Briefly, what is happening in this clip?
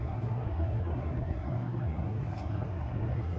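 Steady road and engine rumble heard from inside a moving car's cabin.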